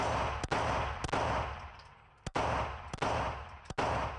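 Handgun shots fired in an indoor shooting range lane, each with a ringing echo off the walls: two strings of three shots, about two-thirds of a second apart, with a short pause between the strings.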